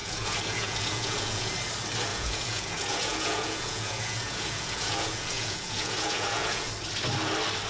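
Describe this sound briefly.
Sink sprayer on a hose spraying water onto a flat steel cutout in a stainless steel sink: a steady hiss and splash that comes on suddenly. The water is rinsing the copper-effect chemical stain off the steel.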